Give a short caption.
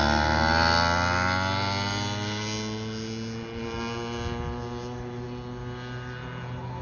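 Motorcycle engine pulling through a corner on a small circuit.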